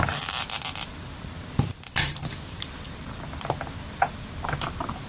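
Spring-loaded desoldering pump (solder sucker) firing with one sharp snap about two seconds in, sucking molten solder off a circuit-board joint under the soldering iron. Light clicks and scraping of the tools on the board around it.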